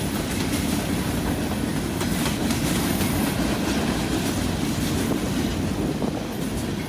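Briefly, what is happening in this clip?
Empty centerbeam flatcars of a freight train rolling past.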